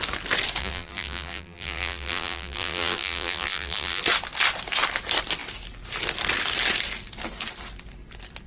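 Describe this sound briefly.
Trading card pack wrappers being torn open and crinkled by hand, a quick run of crackles and rips.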